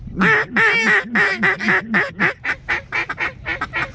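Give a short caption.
Ducks quacking close by: a run of about eight loud quacks.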